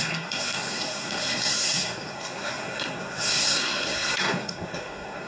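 Paper pattern being measured and marked by hand: short spells of paper rubbing and scratching, with one sharp tap about four seconds in and a couple of faint ticks near the end.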